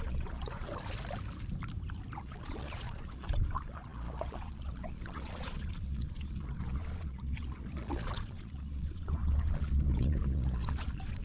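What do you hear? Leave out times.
Kayak paddle strokes dipping and splashing, with water dripping and trickling around the kayak and a couple of sharp knocks.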